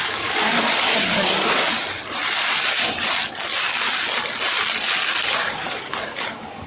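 Clear plastic packaging crinkling and rustling as it is handled and pulled open around new clothes, with a dense run of crackles that eases off near the end.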